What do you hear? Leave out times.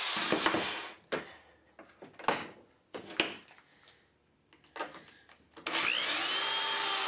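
Corded drill boring pocket holes with a stepped bit through a pocket-hole jig.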